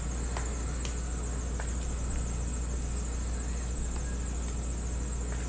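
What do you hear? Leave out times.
A steady electrical hum and a faint, steady high-pitched whine, with a few light ticks from baseball cards being handled and stacked on a table.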